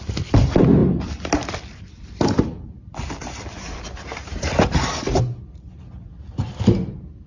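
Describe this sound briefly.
Plastic wrapping rustling and crackling and polystyrene foam packing rubbing as parts are pulled out of a box, in irregular bursts, with a few sharp knocks.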